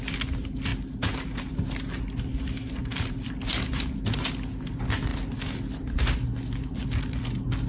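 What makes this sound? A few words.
baking paper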